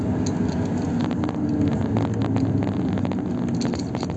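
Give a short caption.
Road and engine noise of a moving vehicle, heard from the vehicle itself.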